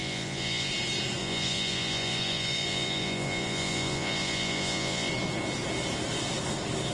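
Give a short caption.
Jet airliner's engines running as it taxis on the apron.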